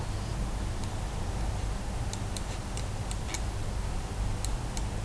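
Computer mouse clicking: about nine light, sharp clicks at uneven spacing, most of them bunched between one and a half and three and a half seconds in, over a low steady hum.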